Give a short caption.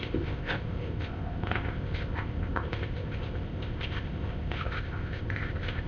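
A folded paper boat being pulled open and pressed into shape by hand: the paper crinkles and crackles in irregular small clicks.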